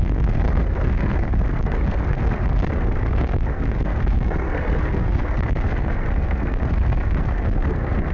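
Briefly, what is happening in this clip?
Strong wind buffeting an outdoor microphone on an offshore tower: a loud, continuous rumble with a hiss that thins out in the highs.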